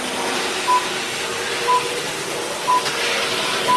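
BBC Radio 4 Greenwich Time Signal pips from a radio: four short, high beeps one second apart, counting down to the hour. Under them runs the steady whirr of a Hornby model train going round its track.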